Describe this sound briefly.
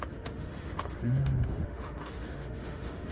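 Steady low rumble of a car, heard from inside the cabin.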